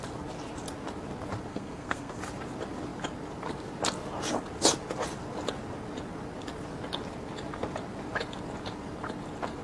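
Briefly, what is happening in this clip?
Close-miked biting and chewing of chocolate-coated snacks, with sharp crunches over a low steady hum.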